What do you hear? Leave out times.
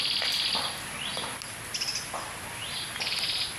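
A bird calling.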